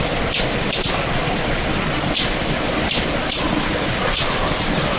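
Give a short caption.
Forest insects calling.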